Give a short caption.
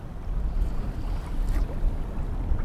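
Wind rumbling steadily on the microphone over open shallow water, with a few faint clicks scattered through.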